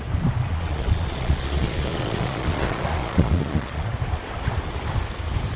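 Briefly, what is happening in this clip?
Sea surf breaking and washing over shoreline rocks, with wind buffeting the microphone in irregular low gusts.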